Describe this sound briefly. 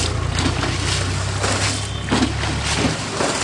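Muddy water sloshing and splashing as a tin is scooped through a shallow pit and emptied onto the bank, with repeated splashes, over a steady low drone.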